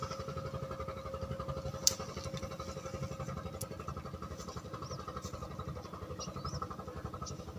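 A small engine running steadily at idle, a fast, even putter with a faint hum over it. A single sharp click about one and a half seconds in.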